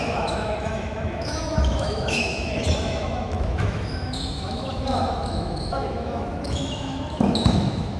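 A basketball being dribbled and bounced on a hard court, with sharp, irregular bounces. Short, high sneaker squeaks come again and again over the play.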